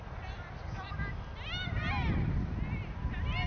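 Shouts and calls from players and people along a lacrosse field: several short, high-pitched yells, the loudest near the end, over a low rumble that grows louder from about one and a half seconds in.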